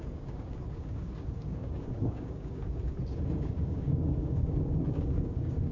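A rainstorm: steady rain falling, with a low, continuous rumble of thunder that swells about four seconds in.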